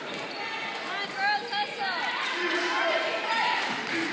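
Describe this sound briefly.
Basketball being dribbled on a hardwood gym floor, with players and coaches shouting over the echoing hall.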